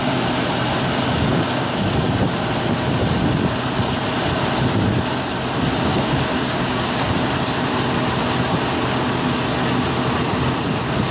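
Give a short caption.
Tractor-driven Geeta groundnut thresher running steadily under load, its drum threshing peanut plants with a steady rushing noise of haulms and chaff, over the steady hum of the tractor engine that drives it.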